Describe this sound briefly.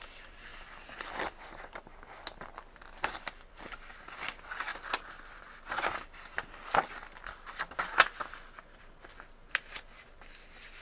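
Sheets of old, stiff paper rustling and crinkling as hands fold, shift and smooth them flat, with a few sharper paper crackles.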